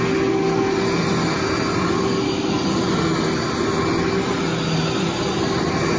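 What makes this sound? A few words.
vacuum cleaner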